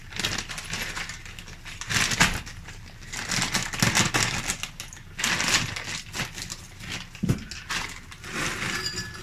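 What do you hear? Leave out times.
Plastic freezer bag of frozen pomegranate seeds crinkling and rustling in faint, irregular bursts as it is handled and opened.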